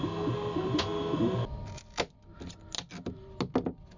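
Hobby CNC milling machine's stepper motors whining in pitches that step up and down as the axes move. After the first second and a half this cuts off, and a handful of separate clicks and taps follow as the milled plastic part is handled on the machine bed.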